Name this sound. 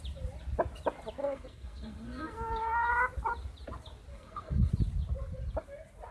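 chicken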